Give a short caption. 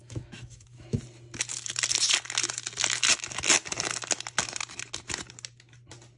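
Foil wrapper of a Pokémon booster pack being torn open and crinkled by hand.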